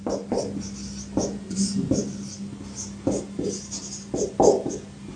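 Marker pen on a whiteboard: about a dozen short, irregular squeaks and scratches as handwriting is put down stroke by stroke.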